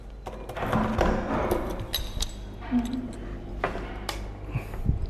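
A room door's round knob and latch being worked and the door opened: a series of uneven clicks, knocks and rattles.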